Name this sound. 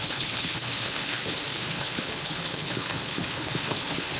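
frying food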